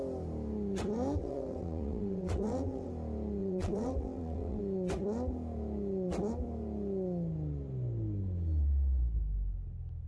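Nissan 350Z's 3.5-litre V6 running through an Invidia Gemini dual exhaust, blipped six times in quick succession about every second and a quarter, each rev dropping straight back off. After the last blip the revs fall slowly back to a steady idle near the end.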